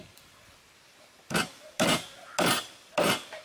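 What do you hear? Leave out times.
Beef ribs being chopped with a blade on a thick wooden chopping board.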